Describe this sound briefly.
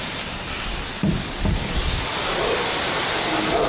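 Garden hose spray nozzle hissing steadily as water is sprayed over an RV's rubber roof, rinsing it, with wind rumbling on the microphone.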